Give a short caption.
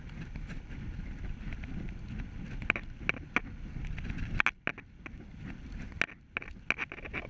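Road bike rolling along a tarmac path: steady wind buffeting on the microphone and tyre hiss, broken by scattered sharp clicks and knocks over the bumps.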